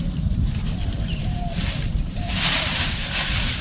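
Hands scraping and rustling through dry leaf litter and grass while clearing the entrance of a crab burrow, with the loudest burst about two and a half seconds in, over a steady low rumble.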